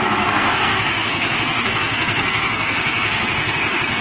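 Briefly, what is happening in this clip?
Honda 8 HP single-cylinder engine running steadily, fed HHO gas from two dry cells.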